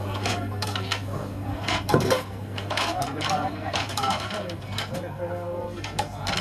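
White ceramic plates being set down one after another on a counter, clinking sharply many times, over a steady low hum.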